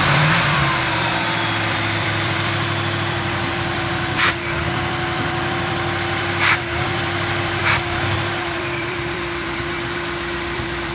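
1971 Triumph Stag V8 running just after a cold start: a brief rise and fall in revs at the start, then a steady fast idle. Three sharp clicks come in the middle, and the engine note grows a little quieter from about eight seconds in.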